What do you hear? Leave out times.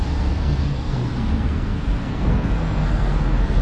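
Rainy city street ambience: a steady hiss of rain and wet road over a low rumble of traffic.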